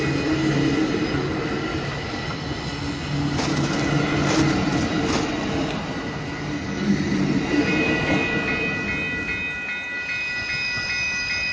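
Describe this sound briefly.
Exo bilevel commuter train rolling past on the rails, with a steady high wheel squeal.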